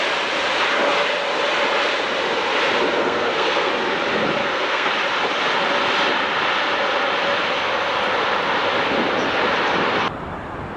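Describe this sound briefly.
Twin turbofan engines of an American Airlines Boeing 787 at takeoff power, a loud, steady jet noise with a faint hum in it as the airliner rolls and climbs away.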